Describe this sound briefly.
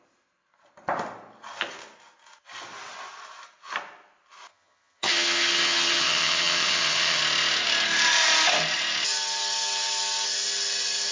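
Heavy steel billet blocks knocked together and set down on a metal bandsaw table, several sharp clacks.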